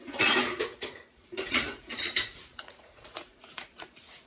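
Kitchen utensils and dishes clattering and scraping: a few louder scrapes in the first two seconds, then light clicks and knocks.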